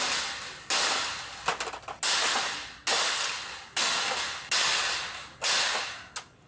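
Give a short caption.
Plastic PVC tee fittings dropped by the handful into a metal wire shopping cart, clattering against the wire and each other.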